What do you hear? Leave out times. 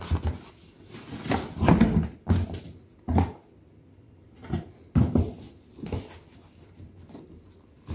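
Safety boots being handled in a cardboard shoebox and lifted out.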